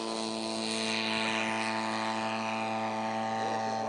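Radio-controlled model tow plane's piston engine and propeller running at full throttle with a steady pitch, pulling a model glider up on tow.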